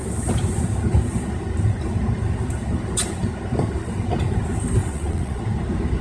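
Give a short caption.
Steady low rumble of a car's cabin as it idles in stop-and-go traffic, with a faint hiss that comes and goes and scattered light ticks.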